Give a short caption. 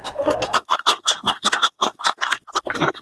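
Dry, papery garlic skins crackling and rustling as whole garlic bulbs are peeled by hand, a dense run of crisp, irregular crackles.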